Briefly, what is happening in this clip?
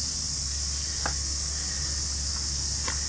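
Steady high-pitched chorus of insects buzzing.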